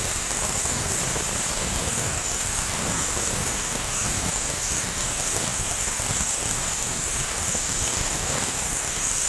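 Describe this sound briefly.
Aluminium pressure cooker lid and pan giving a run of sharp metal knocks and clicks as the lid is fitted and closed.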